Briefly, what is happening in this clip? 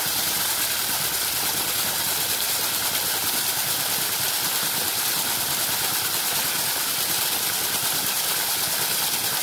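Steady rush of a water jet from a PVC pipe splashing into the plastic food-container cups of a bicycle-wheel water wheel and onto the rocks below.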